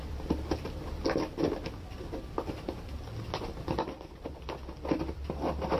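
Scissors cutting into a cardboard parcel and its packing tape: irregular snips and crackles.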